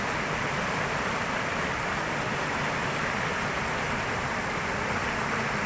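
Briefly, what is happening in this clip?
River in flood rushing in rapids over and around rocks: a steady, unbroken rush of fast-moving muddy water.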